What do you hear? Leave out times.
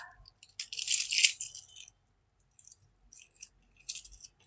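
Clear plastic blister packaging crinkling and being peeled and torn away from its card backing, in a series of irregular rustling bursts with short pauses.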